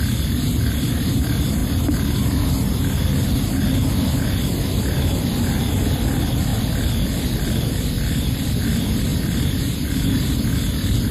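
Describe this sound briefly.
Outdoor night ambience.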